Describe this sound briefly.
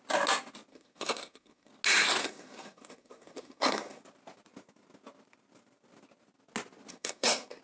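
Scattered short scrapes, clicks and rustles as stiff electrical wires and a small plastic-based relay module are handled and set down on a wiring board.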